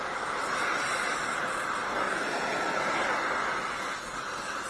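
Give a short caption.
Oxy-fuel torch flame hissing steadily while brazing a cast iron exhaust manifold. The hiss swells and dips a few times as the torch is worked over the joint.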